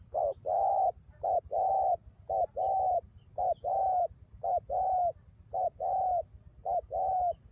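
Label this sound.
dove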